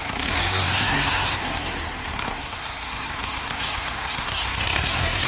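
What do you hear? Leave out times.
Mahindra Arjun tractor's diesel engine running while pulling a cultivator through soil.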